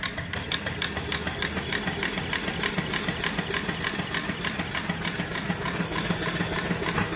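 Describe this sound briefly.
Small 3-inch-bore steam engine on a vertical boiler running steadily.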